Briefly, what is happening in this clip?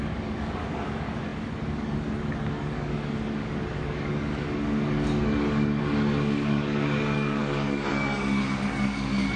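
CAF Urbos light-rail tram coming to a stop at a platform.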